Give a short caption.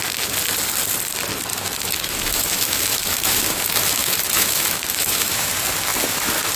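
Sausages, black pudding, haggis and lorne sausage frying in oil on a cooking stone heated over a campfire: a steady sizzling hiss with many small pops and crackles.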